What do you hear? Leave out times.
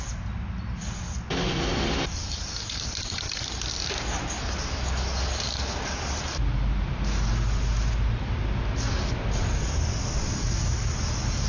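Aerosol spray-paint can hissing in bursts as paint is laid on a wall, with short breaks between sprays.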